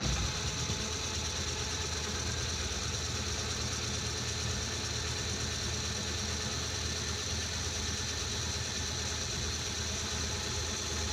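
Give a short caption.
A 12-volt Superwinch LT2000 winch motor, powered straight from a jump starter, spins an MTD lawn tractor transmission and its axles: a loud, steady whir of motor and gears.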